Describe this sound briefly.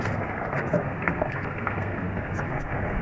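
Heavy rain falling steadily, with many small drops ticking on the window glass and surfaces.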